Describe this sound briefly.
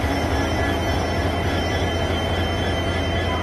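Indian Railways diesel locomotive's engine running steadily at close range: a constant low rumble with a steady whine over it.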